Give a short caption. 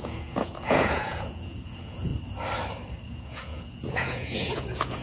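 Crickets chirping in a continuous, evenly pulsed high trill, with scattered short soft scuffs and rustles of people moving close by.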